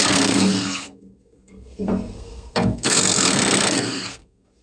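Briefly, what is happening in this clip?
Cordless drill-driver spinning bolts out of a steel plate: a short burst early on.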